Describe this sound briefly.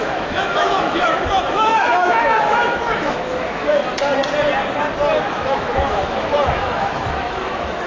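Voices shouting across a large arena hall, with a few dull thuds scattered through it.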